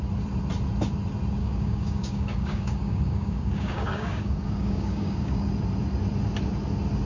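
Steady low rumble and hum of a Boeing 737 MAX 8 heard inside the passenger cabin, with a few faint clicks and a brief rustle about three and a half seconds in.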